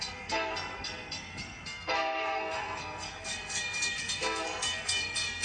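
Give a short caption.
Nathan K5LLA five-chime locomotive air horn sounding a long series of drawn-out blasts with short breaks, over the steady low rumble of an approaching freight train.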